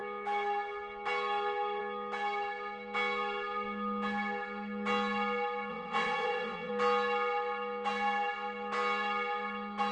Baumgartner Höhe, Wien-Penzing, Österreich - Church bells of Steinhof
Bells of the church by Otto Wagner, Angelus at 7pm; recorded with XY-90° Zoom H6
28 September 2018, ~19:00